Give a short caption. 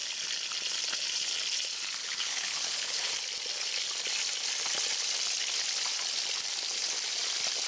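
Insects chirr steadily and faintly.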